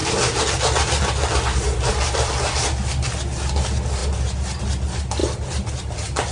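Gillette Old Type open-comb safety razor rasping faintly through lathered stubble in short repeated strokes.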